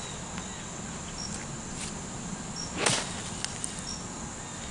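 A single sharp click of a golf club striking the ball on a full swing, about three seconds in. Behind it there are faint, repeated high insect chirps.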